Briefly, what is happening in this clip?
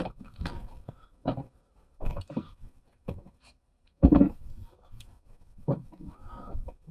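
Furniture pieces being loaded into a pickup truck bed: irregular knocks, thuds and scrapes as they bump against the bed and each other.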